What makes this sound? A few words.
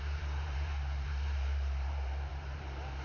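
turboprop aircraft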